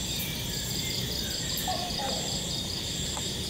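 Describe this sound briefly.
Steady chorus of insects such as crickets at dusk, with several high trilling and pulsing layers.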